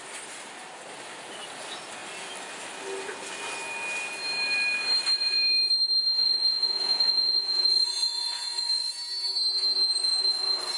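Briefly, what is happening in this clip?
Freight cars of a passing CSX train rolling by with a constant rumble of wheels on rail.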